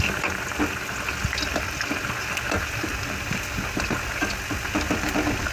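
Kitchen handling noises: scattered light clicks and knocks, with one sharper knock about two and a half seconds in, over a steady faint hiss.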